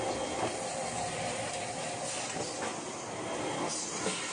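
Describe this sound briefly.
Automatic toilet-roll and kitchen-towel packaging machine running: steady mechanical clatter and hiss with scattered clicks and knocks.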